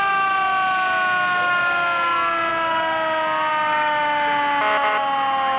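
Fire truck sirens sounding together: one siren holds a long tone that slowly falls in pitch, while other sirens wind upward beneath it about one and a half and two and a half seconds in.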